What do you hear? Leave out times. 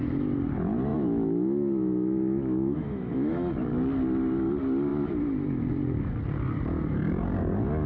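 Several motocross bikes' engines revving hard on the track, their pitch rising and falling over and over as they accelerate and back off, with more than one engine sounding at once.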